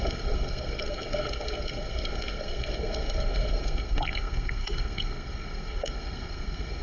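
Muffled underwater gurgling and sloshing against an action camera's housing, then a few sharp splashes and drips about four and a half seconds in as the camera breaks the surface, followed by a quieter hiss.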